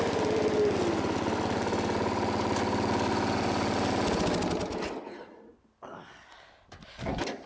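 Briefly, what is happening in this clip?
Craftsman riding lawn tractor's engine running steadily.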